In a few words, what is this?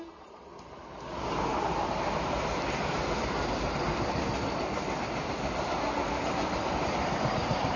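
train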